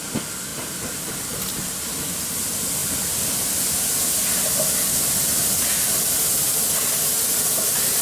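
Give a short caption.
Narrow-gauge 2-10-2T steam tank locomotive 99 7241-6 approaching, a steady hiss of steam growing louder as it nears.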